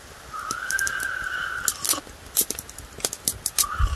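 A person slurping hot coffee from a metal camp mug: one drawn-out sip lasting about a second and a half, followed by scattered small clicks and lip sounds, with a low bump near the end.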